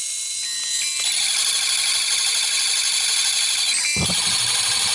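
DeWalt router running as the spindle of a Shapeoko3 CNC machine milling aluminum plate: a steady high-pitched whine that gets louder about a second in and dips briefly about four seconds in.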